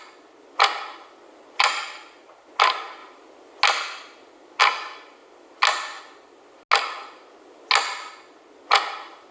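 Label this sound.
click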